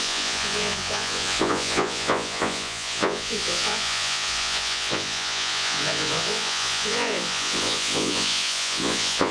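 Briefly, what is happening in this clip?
Beef for lomo saltado stir-frying in a hot pan: steady loud sizzling, with the clatter and scrape of a utensil tossing the meat against the pan.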